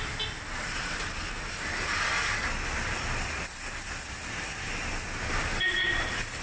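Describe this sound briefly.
Steady hiss of a pressurised water jet from a spray-gun nozzle playing into an air conditioner's outdoor condenser unit to wash it out.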